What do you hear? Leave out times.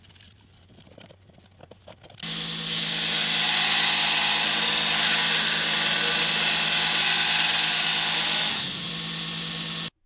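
A belt grinder grinding a steel part.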